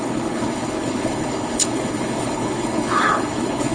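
Steady low background hiss, with one sharp click a little under two seconds in and a short high-pitched call about three seconds in.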